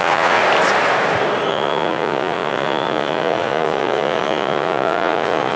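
Steady hubbub of a large football stadium crowd, easing a little in the middle and building slightly again toward the end.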